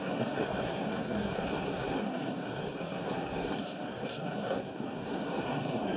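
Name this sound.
winding machine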